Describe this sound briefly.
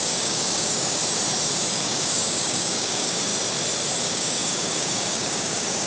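Cicadas calling.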